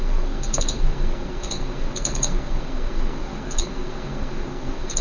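A handful of faint computer mouse clicks, some single and some in quick double-click clusters, spread over a few seconds above a faint low hum.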